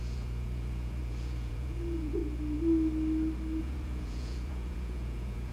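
A prairie chicken's booming call, played through a TV speaker: one low, hollow, hooting moan lasting about two seconds near the middle, bending up and then holding its pitch. A steady low hum runs underneath.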